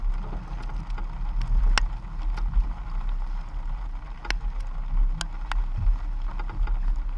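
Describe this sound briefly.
Steady low rumble of wind and water around a boat on open sea, with about ten sharp clicks scattered at uneven intervals.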